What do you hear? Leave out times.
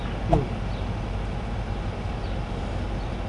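Steady low rumble of idling vehicle engines.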